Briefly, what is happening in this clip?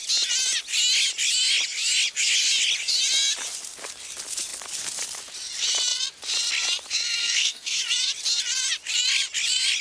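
Florida scrub-jays giving harsh, rapidly repeated scolding calls as they attack and drive off an intruding jay from a neighbouring territory.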